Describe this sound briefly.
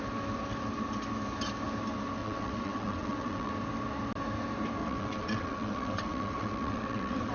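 A metal spatula scraping and clacking against a wok while stir-frying rice, with scattered sharp knocks, over a steady droning machine hum.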